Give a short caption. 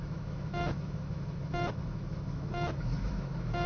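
Jeep engine running at low trail speed, a steady low drone.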